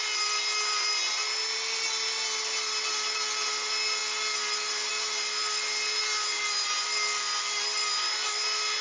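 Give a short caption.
Handheld rotary tool running at high speed with a steady whine, its bit grinding into carved wood to round over the edges.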